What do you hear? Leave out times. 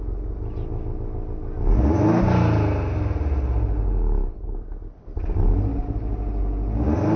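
Exhaust of a 2008 Subaru Impreza WRX's turbocharged flat-four engine.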